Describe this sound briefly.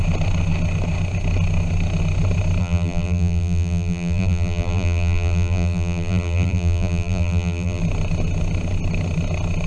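Twin piston engines and propellers of a Piper PA-23 Apache running at low taxi power, heard from inside the cabin as a steady low drone.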